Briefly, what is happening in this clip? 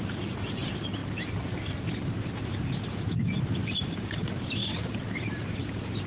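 Close handling noise.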